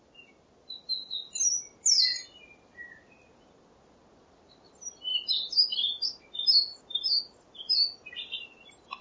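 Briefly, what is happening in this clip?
Small birds chirping and twittering in short, high phrases.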